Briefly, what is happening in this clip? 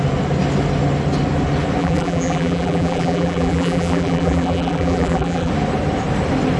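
81-717.5M metro train pulling out of a station and running into the tunnel.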